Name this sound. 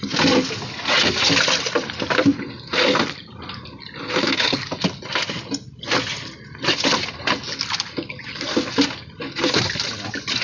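dripping water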